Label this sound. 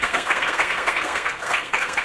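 applause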